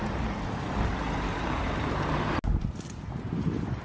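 Outdoor street noise with wind buffeting the microphone: a steady low rumble and hiss. It drops out for an instant about two and a half seconds in, then carries on a little quieter.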